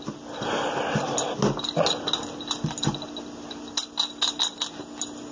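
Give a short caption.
A cat batting at a pom-pom toy on a string through the hand-hole of a cardboard box: irregular sharp taps and clicks of paw, toy and cardboard.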